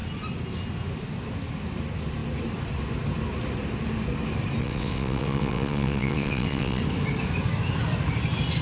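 Low rumble of a running engine that grows steadily louder.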